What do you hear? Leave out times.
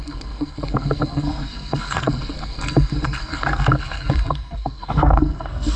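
Scuba diver's breathing heard underwater through the regulator.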